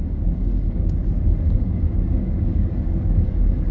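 Steady low rumble of a car driving, tyre and engine noise heard from inside the cabin. The sound cuts out for a moment near the end.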